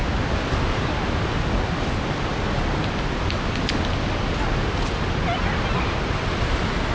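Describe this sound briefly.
Steady rushing of a waterfall and fast river water, an even, unbroken noise heavy in the low end.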